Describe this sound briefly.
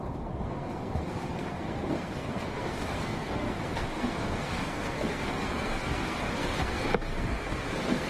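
Whitewater rushing and splashing around a kayak as it is paddled through a river rapid, a steady, unbroken wash of water noise.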